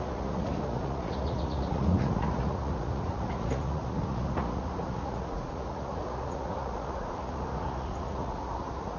Glorieta, NM, so called USA - GLORIETA vibez
later that same day... chinqi listens closely again